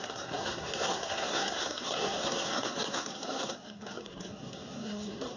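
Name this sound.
plastic bag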